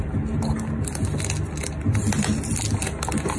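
Clear plastic wrapping crinkling and tearing as it is peeled by hand off a small plant pot: a string of short crackles, a few sharper ones about two seconds in.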